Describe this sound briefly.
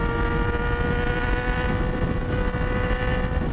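Motorcycle engine running at steady high revs at highway speed, with heavy wind rumble on the microphone.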